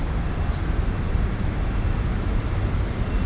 和平公園, 空軍十四村 Hsinchu City - in the Park
in the Park, traffic sound, Birds sound, Old community after demolition into a park, Binaural recordings, Sony PCM D100+ Soundman OKM II
21 September 2017, 07:47